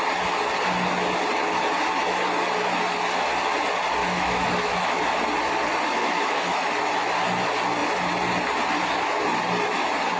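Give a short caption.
A steady, even rushing noise with a faint low hum underneath.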